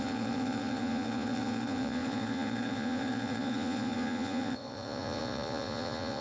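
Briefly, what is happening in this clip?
Metal lathe running, turning a brass part. A few faint clicks come first.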